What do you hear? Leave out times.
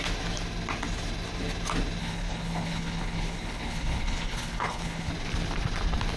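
A small cardboard box being handled and opened on a wooden tabletop: scattered taps, clicks and scrapes of the box and flap.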